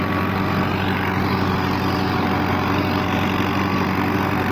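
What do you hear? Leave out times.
Mahindra Arjun 555 Power Plus tractor's diesel engine running steadily under load while pulling a rotavator through the field, a constant low hum at one engine speed.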